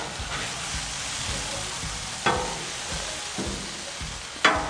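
Rotisserie potatoes and oiled asparagus sizzling on a hot steel griddle top, with a metal spatula scraping and clinking against the steel twice, about halfway through and near the end.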